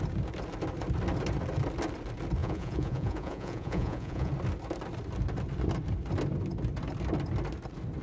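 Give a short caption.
Heavy rain drumming on a car's roof and windshield, heard from inside the car: a dense, steady patter with a deep rumble underneath.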